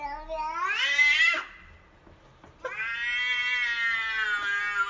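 Domestic cat giving two long, drawn-out meows that sound like a wailing "whyyy". The first rises in pitch and stops about one and a half seconds in; the second begins about three seconds in and is held steady.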